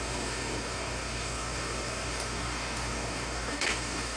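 Steady background hum with a faint fixed tone, and one short sharp click near the end as an eight-pin surface-mount chip is set down onto its pads on the circuit board.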